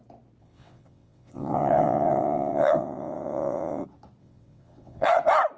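A dog growls for about two and a half seconds, then gives two quick barks about a second later.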